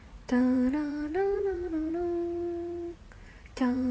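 A young woman humming a short tune with her mouth closed: a few held notes stepping up and down, then starting the same phrase over again near the end.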